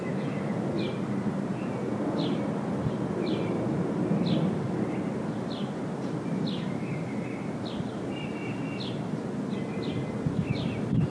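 Small birds chirping: short chirps that drop in pitch, repeating a little more than once a second, faint over a low outdoor background. A few low knocks near the end.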